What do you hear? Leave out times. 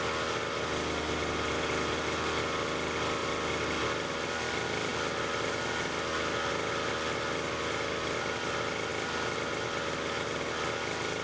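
Lawn mower engine running steadily at a constant speed, with no surges or misfires.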